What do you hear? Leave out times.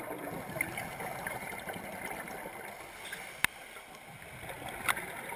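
Underwater scuba ambience.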